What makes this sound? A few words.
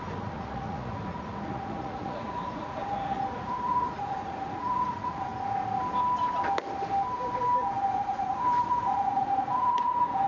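siren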